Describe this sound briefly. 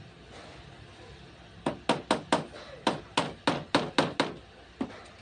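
Hammer blows on wood while a door jamb is being built.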